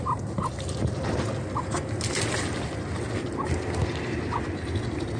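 Muscovy duck pecking feed from a steel bowl, her bill knocking and rattling against the metal, with a sharp knock about half a second in and a louder clatter around one and a half seconds in. A few faint short chirps are scattered between.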